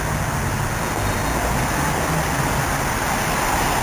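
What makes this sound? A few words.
traffic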